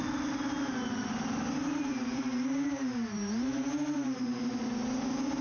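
FPV racing quadcopter's brushless motors and propellers whining in flight, the pitch rising and dipping as the throttle is worked.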